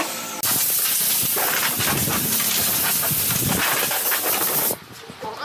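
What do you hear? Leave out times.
Electric angle grinder with a sanding disc sanding the edge of a wooden tabletop: a high motor whine that repeatedly sags in pitch and recovers as the disc is pressed into the wood, over a hiss of abrasion.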